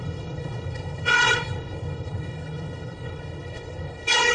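A vehicle horn honking: one short honk about a second in, then two quick honks near the end.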